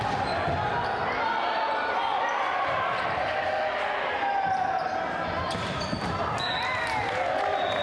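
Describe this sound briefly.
Voices of players and spectators echoing in a gym hall, with sharp smacks of volleyball hits and a few short, high sneaker squeaks on the hardwood court.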